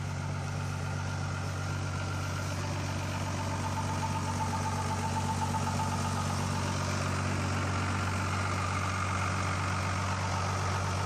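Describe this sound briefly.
1991 Dodge W250's intercooled Cummins 5.9-litre inline-six turbo diesel idling steadily, exhausting through a 5-inch stack.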